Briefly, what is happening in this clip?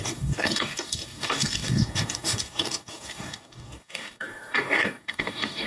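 Metal clinks, knocks and scrapes of hand tools and mount hardware as a new engine mount is worked into place under the car.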